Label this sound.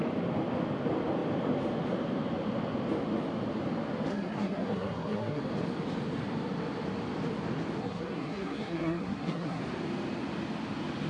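train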